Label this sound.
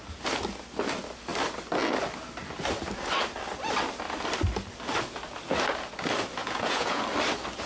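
footsteps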